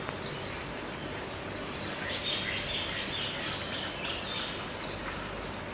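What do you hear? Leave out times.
Small birds calling over a steady background hiss.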